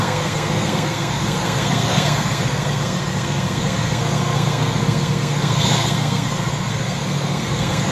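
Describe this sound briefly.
Steady road and engine noise of a moving vehicle heard from inside the cabin, a low drone under a constant rush, with a faint steady whine above it.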